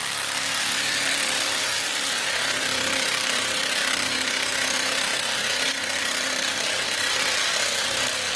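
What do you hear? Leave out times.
Milwaukee cordless impact wrench hammering steadily without a break as it turns the screw of a cylinder liner puller, drawing a cylinder sleeve out of the engine block.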